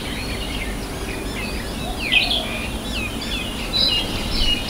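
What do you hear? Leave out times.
Birds calling and chattering throughout, with many short high chirps and trills.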